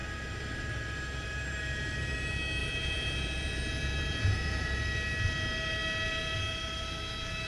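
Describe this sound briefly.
Helicopter turbine and rotor heard from inside the cabin.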